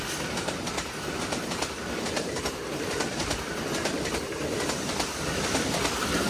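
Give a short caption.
Passenger train hauled by a GEU-20 diesel-electric locomotive approaching and passing close by.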